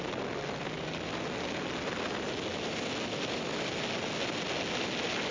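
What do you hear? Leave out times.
Heavy wind rush over the microphone of a Honda CBR954RR ridden at track speed, with its inline-four engine faintly audible underneath.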